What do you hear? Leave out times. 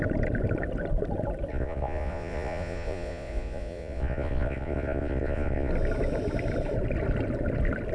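Muffled underwater sound of scuba diving.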